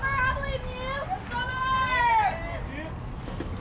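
High-pitched voices at a softball game calling out cheers: a few short shouts, then one long, drawn-out call in the middle, over a steady low outdoor rumble.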